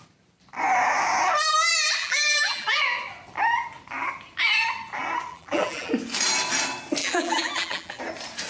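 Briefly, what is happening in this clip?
Puppy whining and yipping: a string of high, wavering calls of different lengths.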